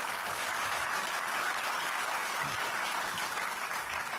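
Audience applauding, a steady patter of clapping that dies away near the end.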